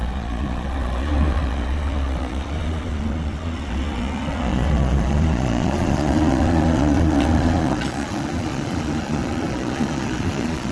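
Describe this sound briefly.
Heavy diesel engines of an excavator and dump truck running steadily under load while dirt is dug and loaded.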